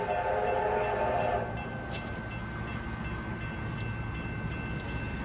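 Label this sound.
steam train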